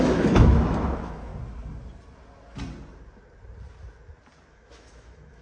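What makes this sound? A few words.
sliding door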